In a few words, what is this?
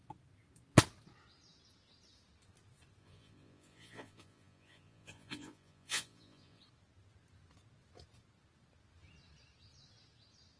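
knock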